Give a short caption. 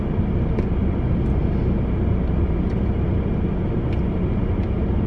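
Steady low hum of a parked car running, heard inside the cabin, with a few faint clicks scattered through it.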